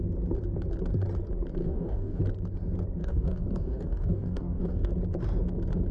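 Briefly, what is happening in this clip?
A cyclocross bike ridden hard over rough off-road ground, with a steady low rumble and frequent rattles and knocks throughout.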